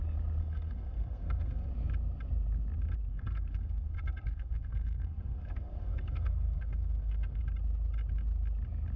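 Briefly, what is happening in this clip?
Cessna 172P's four-cylinder Lycoming engine and propeller running at low taxi power: a steady, heavy low drone with frequent short crackles.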